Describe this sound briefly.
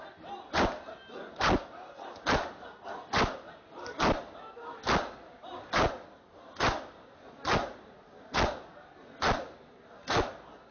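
Matam chest-beating by a large crowd of mourners.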